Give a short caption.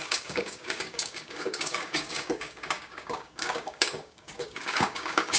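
A Doberman pinscher and a kitten eating dry kibble from a stainless steel bowl: rapid, irregular crunching of kibble with clinks against the metal bowl.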